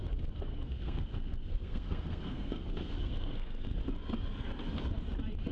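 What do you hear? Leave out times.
Heritage steam railway train running along the line, heard from aboard the carriage: a steady rumble of wheels on rail with frequent small clicks and clatter.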